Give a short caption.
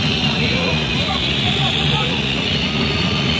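Football stadium crowd noise: a steady din of many fans' voices while a free kick is set up.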